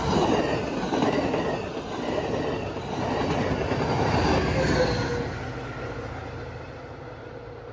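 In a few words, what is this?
train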